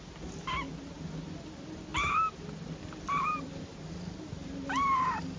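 Newborn kittens mewing: four short, high-pitched calls, each rising and then levelling off, with the last about a second before the end and the longest.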